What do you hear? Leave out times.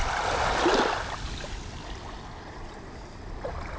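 Small sea waves washing up over a shore of fine shells and pebbles.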